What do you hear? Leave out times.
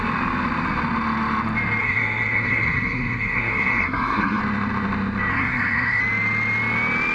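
Onboard sound of a Lola T70 Spyder's V8 racing engine at full throttle.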